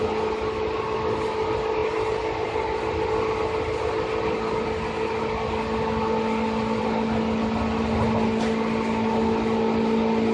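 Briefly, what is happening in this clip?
Seibu 2000 series electric train running at a steady speed.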